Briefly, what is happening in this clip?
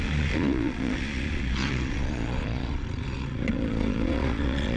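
Honda motocross bike engine heard close up from a mount on the bike, revving hard and easing off again and again.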